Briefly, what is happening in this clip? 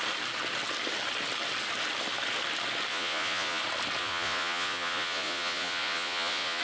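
Chicken wings frying in hot oil: a steady, dense sizzle with fine crackling.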